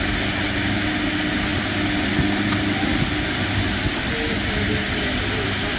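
A steady low machine hum with no change in pitch, and a few faint knocks.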